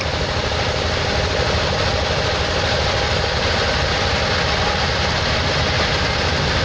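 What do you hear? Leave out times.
A heavy engine running steadily, with a continuous low rumble that changes little.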